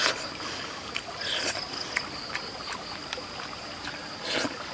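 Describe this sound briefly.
Close-up eating sounds: irregular wet clicks, lip smacks and crunching as grilled fish is chewed and picked apart by hand, over a thin, steady high-pitched whine.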